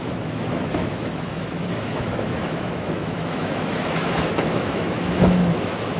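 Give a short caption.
Quad Mercury 450 Racing outboards, supercharged V8s, on an MTI V-42 running through rough water: a steady low engine drone under the wash of waves and wind on the microphone.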